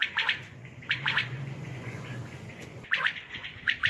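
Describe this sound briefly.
Common quail calling over and over.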